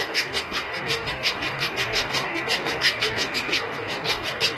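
Cocoa powder being sifted through a plastic-rimmed mesh sieve, the sieve worked by hand: a fast, even ticking, about eight a second, light and high-pitched.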